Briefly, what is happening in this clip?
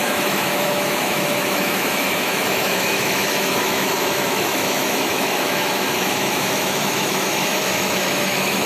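Wire coil-winding machine running steadily: a continuous whirring machine noise with faint steady motor tones, its pulleys turning and wire running through, working again after repair.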